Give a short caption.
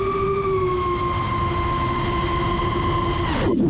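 FPV quadcopter's DYS 2205 2300KV brushless motors and propellers whining steadily at high throttle.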